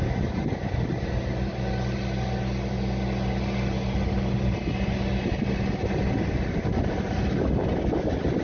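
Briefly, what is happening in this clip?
An engine running at a steady speed, its hum gradually growing louder.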